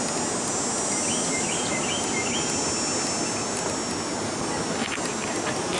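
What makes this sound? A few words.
insects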